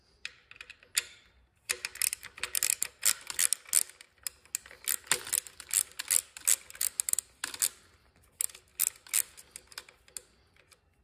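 Hand socket ratchet clicking in quick, uneven runs while the ignition coil's mounting bolts are backed out. A few clicks come first, then a long run of rapid clicking that stops shortly before the end.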